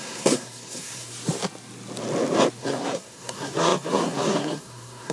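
Rustling and scraping of plastic toys and Lego pieces being handled on carpet close to the microphone, with a couple of sharp clicks near the start and a run of scraping about two seconds in.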